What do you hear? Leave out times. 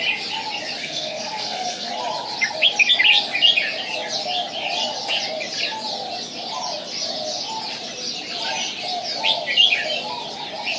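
Songbirds chirping and calling without a break.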